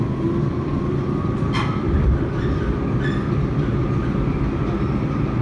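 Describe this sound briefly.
Seoul Metro 4000-series subway train with Toshiba IGBT VVVF drive running, heard from inside the car.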